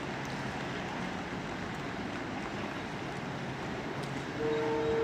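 Steady rumble and hiss of trains at a railway station, with a train horn sounding for under a second near the end.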